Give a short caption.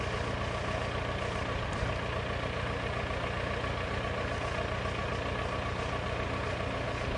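A vehicle engine idling steadily, a constant drone that holds unchanged throughout.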